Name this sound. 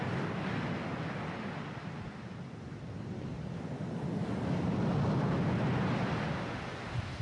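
waves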